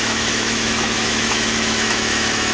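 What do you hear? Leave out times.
Car crusher's engine and hydraulic pump running steadily while the press holds down a stack of flattened cars.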